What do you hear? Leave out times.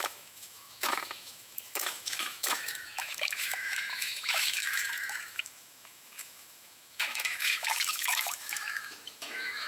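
Water dripping and splashing into a metal basin as cucumbers are rinsed by hand.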